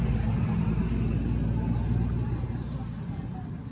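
Low rumble of a motor vehicle's engine, loud at first and fading over a few seconds, with faint voices in the background.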